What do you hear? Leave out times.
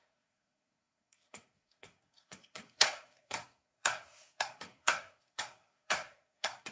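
Drumsticks on a practice-pad kit.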